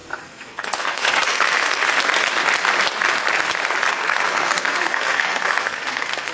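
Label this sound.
audience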